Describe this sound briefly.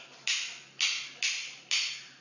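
Plastic packets of modular switch parts rustling and crinkling as hands sort through them.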